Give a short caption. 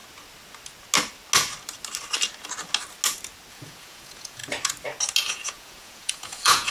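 Light, irregular clicks and taps of a thin metal pry tool working at a small plastic cable connector on a computer's metal chassis, prying to free the power cable's plug.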